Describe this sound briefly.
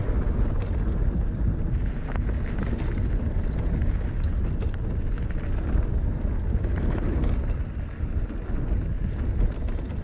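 Mountain bike descending dirt singletrack at speed: wind buffeting the microphone with a heavy low rumble over the tyres rolling on the trail, and a few sharp clicks and rattles from the bike.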